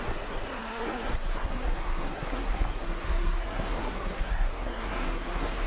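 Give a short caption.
River rapids rushing over rocks: a steady, dense rush of water.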